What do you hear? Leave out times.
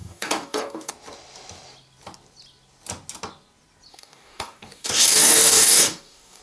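An electric screwdriver unscrewing the screws of a washing machine's motor control board.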